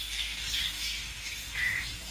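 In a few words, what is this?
rooster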